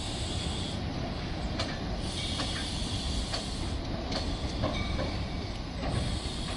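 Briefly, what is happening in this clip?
Container freight wagons rolling past on their bogies: a steady rumble of wheels on rail with a run of clicks over the rail joints. Short spells of a high-pitched hiss come through a few times.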